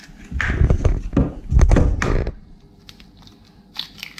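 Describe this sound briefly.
Potato chips being crushed into a crumb: irregular crunching and crinkling.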